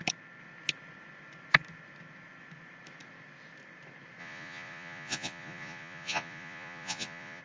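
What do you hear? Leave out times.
Computer mouse buttons clicking at irregular intervals, single clicks and quick double clicks, over a steady low hiss and hum of the recording setup.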